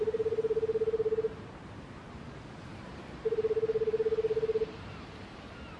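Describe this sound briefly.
Telephone ringback tone heard down the line from a Japanese mobile phone.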